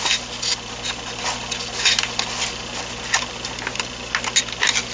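Scattered light clicks and taps of plastic fan parts and the power cord's strain relief being handled, with the sharpest click near the end.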